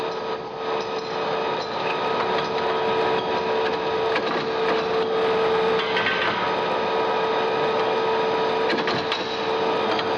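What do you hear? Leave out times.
Workshop machinery running with a steady hum. Knocks and clatter of small metal parts being handled come through now and then, a few of them sharp.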